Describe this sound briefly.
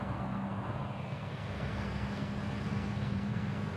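Bus diesel engine running steadily with a low droning hum, among street traffic noise.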